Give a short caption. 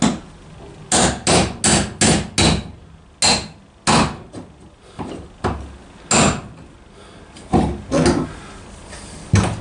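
Hand hammer striking a rove punch, driving a copper rove down over a copper boat nail through a wooden rail.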